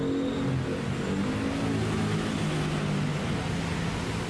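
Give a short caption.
Yamaha Lexi scooter's single-cylinder engine running at idle, its engine speed shifting up and down slightly.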